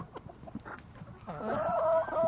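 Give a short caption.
Backyard chickens calling all at once, many overlapping clucks and squawks that the owner calls synchronized complaining.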